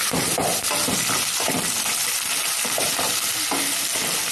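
Boiled meat sizzling as it fries in cooking oil in a stainless steel pot, with a steady hiss. A utensil stirring it scrapes and knocks against the pot a few times, the loudest knock about half a second in.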